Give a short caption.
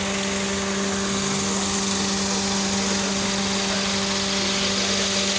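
Steady mechanical hum holding one constant low pitch, over a faint even hiss.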